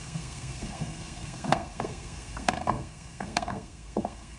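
Two wooden spatulas stirring ground meat, grated carrot and freshly added grated zucchini in a frying pan, knocking sharply against the pan several times, over a low sizzle of the food frying.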